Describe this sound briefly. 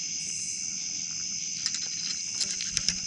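Steady chorus of night insects, a continuous high-pitched buzz.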